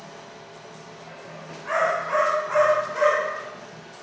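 A dog whining in a run of four or five short, high yelps over about two seconds, starting about halfway through.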